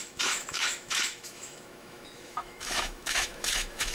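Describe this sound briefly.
A metal hand-held pepper mill being twisted over a bowl.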